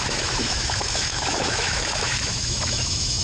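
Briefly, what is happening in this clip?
Water sloshing and lapping against an inflatable kayak and its paddle.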